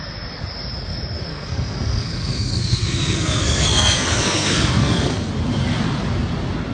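Fighter jet's engine running on a motorway landing strip. Its noise swells as the jet passes close by about three to four seconds in, then fades, with a high whistle falling steadily in pitch as it goes by.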